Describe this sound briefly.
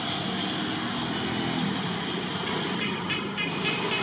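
Steady outdoor background of distant traffic and indistinct voices.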